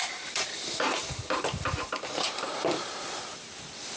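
Knocks and clicks of a CD player's opened sheet-metal chassis being handled and turned round on a wooden bench, a scattered series with the sharpest knock near three seconds in.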